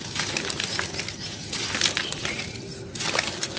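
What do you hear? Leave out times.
Dry, dusty chunks of crumbly floor material being crushed and crumbled by hand, with irregular crunches and crackles and fine grit falling into a metal bowl.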